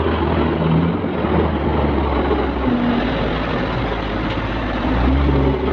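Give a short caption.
Komatsu WA350 wheel loader's diesel engine running hard, revving up and easing off several times as the loader drives up and lifts its loaded bucket over a dump truck.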